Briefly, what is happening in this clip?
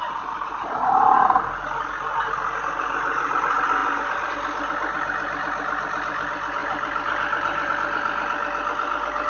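TCM forklift engine running steadily under load as it carries and sets down a stack of steel plates. Several brief louder bursts stand out over it.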